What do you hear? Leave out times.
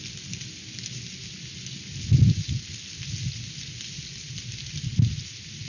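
Strong wind gusting on an outdoor microphone in a tree, a steady rushing hiss over a low rumble.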